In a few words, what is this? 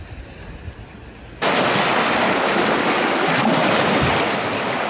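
lake waves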